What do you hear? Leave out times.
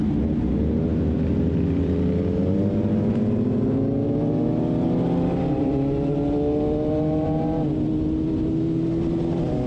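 Sport motorcycle engine heard from the rider's seat, accelerating up through the gears. Its pitch climbs and drops sharply at each upshift.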